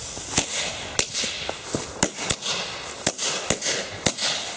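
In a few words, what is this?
firecracker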